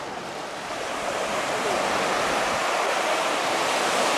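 Steady rush of small waves breaking and washing up on a beach.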